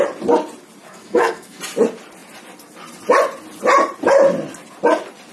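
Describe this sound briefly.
A dog barking.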